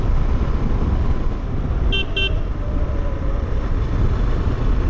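Two quick toots of a vehicle horn about two seconds in, over steady low road and wind rumble.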